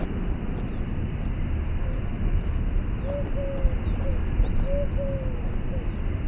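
A dove cooing: a run of short, falling notes that begins about two and a half seconds in, over a steady low outdoor rumble, with a few faint chirps of small birds.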